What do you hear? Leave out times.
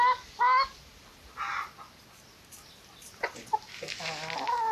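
Chickens clucking in three bouts of wavering calls.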